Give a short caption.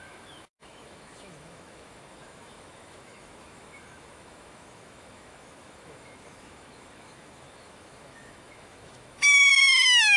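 Kea.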